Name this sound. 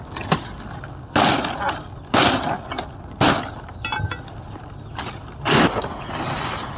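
impacts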